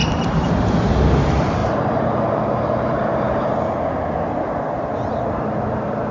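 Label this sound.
marmot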